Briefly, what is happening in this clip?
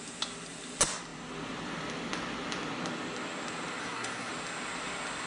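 TIG welding arc tacking metal with filler rod.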